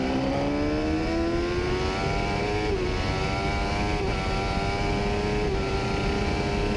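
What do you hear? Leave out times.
Kawasaki ZX-10R's inline-four engine, heard from on board while ridden hard on track.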